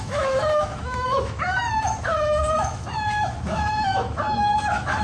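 Six-week-old American bully puppies whining: a steady run of short, high-pitched cries, about two a second, many dropping in pitch at the end.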